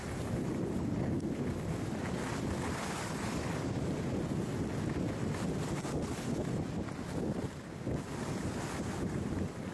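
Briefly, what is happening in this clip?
Wind rushing over a skier's action-camera microphone during a downhill run, mixed with the hiss and scrape of skis on packed snow.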